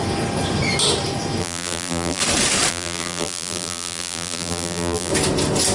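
Kitchen food-preparation noises: a sharp knock about a second in, then a stretch of scraping and rustling, and another knock near the end.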